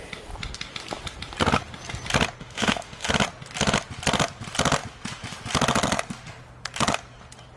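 Sten MK5 gas blowback airsoft gun firing full-auto in a string of short bursts, each a quick rattle of shots. The bursts start about one and a half seconds in and run on for about five seconds, with one longer burst near the end.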